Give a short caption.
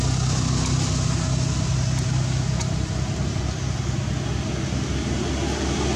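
A motor vehicle's engine running steadily.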